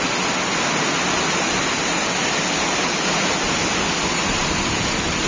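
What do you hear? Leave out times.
Heavy hailstorm: dense hail mixed with rain pelting the ground and nearby surfaces, a loud, steady rushing hiss with no break.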